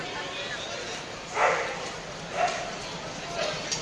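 Bangladesh Railway passenger coaches rolling slowly past, a steady rumble under the voices of people nearby. Two short loud cries rise above it about one and a half and two and a half seconds in, with a weaker one near the end.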